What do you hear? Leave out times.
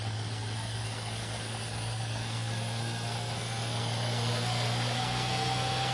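Farm stock pulling tractor's diesel engine running under full load while dragging a weight-transfer sled, with a steady low drone and a high turbocharger whine that climbs in pitch and grows louder.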